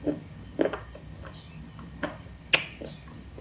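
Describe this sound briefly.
Dry brown clay being chewed.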